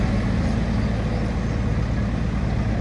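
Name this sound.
reversing alarm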